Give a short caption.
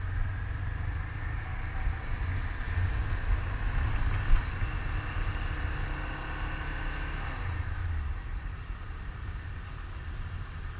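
A Honda CBR500R's parallel-twin engine running as the motorcycle rides along, with wind rumbling on the microphone.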